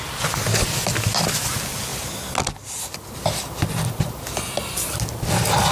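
Close handling noise from an action camera being set in place: irregular clicks and knocks with rustling over a low rumble.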